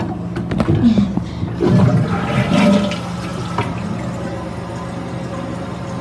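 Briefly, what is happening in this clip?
A toilet flushing.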